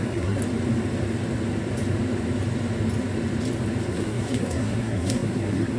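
Steady low mechanical hum, like a fan or appliance running in a small room, with a few faint crisp clicks as bread is chewed and pulled apart.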